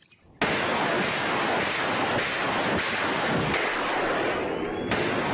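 Truck-mounted multiple rocket launchers firing a salvo: the loud, continuous roar of rockets launching one after another, starting about half a second in.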